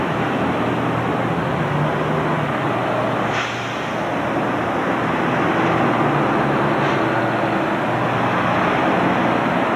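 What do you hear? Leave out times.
Diesel engine of an RTS-style transit bus running as it pulls through an intersection, its pitch rising and falling as it accelerates, over street traffic.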